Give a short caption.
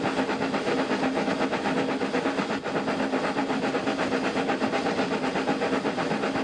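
Two small steam tank locomotives, LB&SCR Terrier 55 Stepney and SECR P class 323 Bluebell, working a train together: steady chuffing of exhaust beats mixed with steam hiss and the running noise of wheels on rail. It is heard close up from the footplate.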